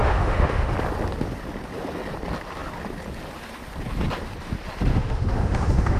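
Wind buffeting the microphone of a skier running down a groomed piste, with the skis hissing over the snow. The rumble eases for a few seconds in the middle and comes back strongly about five seconds in.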